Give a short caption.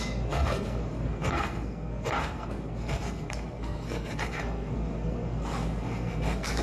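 Kitchen knife slicing through an eggplant and knocking on a cutting board.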